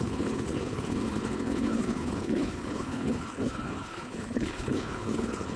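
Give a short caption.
Off-road dirt bike engine pulling at low speed over rocks, its note rising and falling as the throttle is worked on and off.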